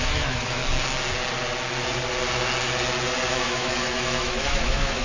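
Large multirotor disinfectant-spraying drone flying overhead, its propellers making a steady droning hum that wavers slightly in pitch near the end.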